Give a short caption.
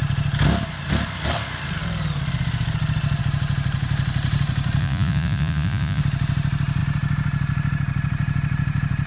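Ducati Multistrada 1260 Pikes Peak's 1262 cc Testastretta DVT V-twin with its Termignoni exhaust, idling steadily at a constant pitch.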